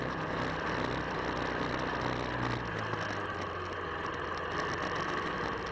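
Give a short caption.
1999 Honda Fourtrax 300 ATV's single-cylinder four-stroke engine running at low trail speed.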